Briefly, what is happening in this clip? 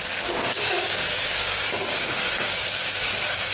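Chicken, potatoes and carrots sizzling in mustard oil in a pressure cooker as a slotted spatula stirs them, scraping and knocking against the pot now and then.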